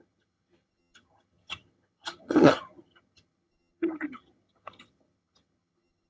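Close-up eating sounds: wet chewing and mouth smacks, with soft clicks as fingers mix rice and boiled cabbage on a metal plate. A louder, longer wet sound comes about two and a half seconds in, and another cluster of smacks about four seconds in.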